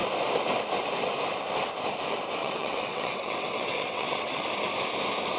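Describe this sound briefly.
Homemade copper coil jet alcohol stove burning with a steady roar, a bit like a petrol or gas stove. The flame is wide and busier than expected, which the maker thinks may come from vapour leaking where the copper pipe passes through the lid.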